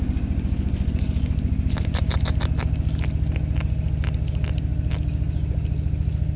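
An engine running steadily with a low, rapid, even chugging. Over it, a cluster of light clicks and rustles about one and a half to two and a half seconds in, with a few more later, as a small bait fish is handled and cut on a scrap of paper.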